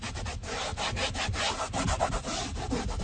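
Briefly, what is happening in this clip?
Microfibre cloth wiping the car's dashboard trim in quick back-and-forth strokes, a steady scrubbing hiss.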